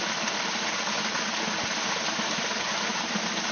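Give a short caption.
Steady rushing hiss of a forest stream, with a few faint clicks.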